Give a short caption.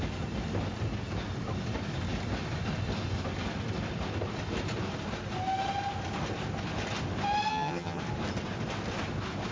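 Ride noise in a goods train's guards van: the steady rumble and rattle of the wagons over jointed rail.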